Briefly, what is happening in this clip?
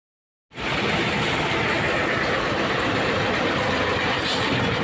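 Heavy dump trucks driving past, a steady noise of engines and tyres that grows louder as they come near.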